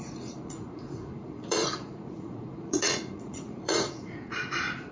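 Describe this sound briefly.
Metal cutlery striking a plate during a meal.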